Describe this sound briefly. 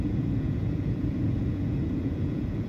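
Airliner cabin noise: a steady, loud rumble of jet engines and rushing airflow heard from inside the passenger cabin, with a faint steady high tone above it, during the descent on approach to landing.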